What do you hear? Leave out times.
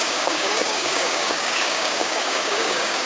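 Steady rush of running water.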